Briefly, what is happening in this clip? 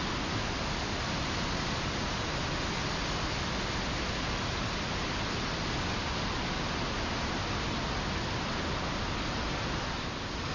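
Augrabies Falls on the Orange River in full flood: the steady, very loud rush of a huge waterfall, running at its highest level in years.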